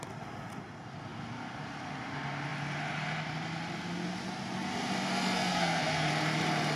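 UAZ Patriot 4x4 engine working under load as the truck ploughs through deep sand and climbs a bank. It gets louder as it comes closer and is loudest near the end.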